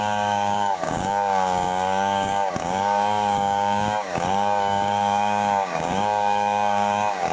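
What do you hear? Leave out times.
Stihl 070 two-stroke chainsaw at high revs, ripping lengthwise through a coconut palm log.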